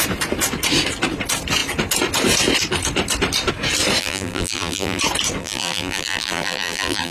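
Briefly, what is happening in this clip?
Close-miked eating sounds: rapid wet chewing and mouth clicks.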